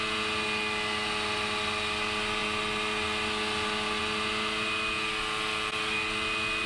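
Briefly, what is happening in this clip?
Harrier II Plus jet engine heard from inside the cockpit: a steady multi-tone whine over rushing air.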